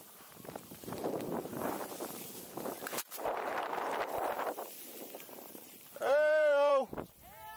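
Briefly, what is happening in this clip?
Hiss and rush of snow under a rider carving through deep powder, with wind on the microphone.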